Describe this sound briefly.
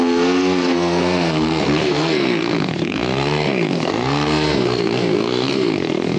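A 190cc pit bike's single-cylinder four-stroke engine, ridden over rough, sandy ground, revving up and down over and over.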